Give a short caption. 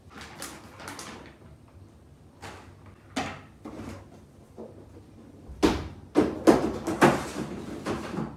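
Household clatter as plastic cat litter boxes are handled: scattered knocks and clicks with rustling.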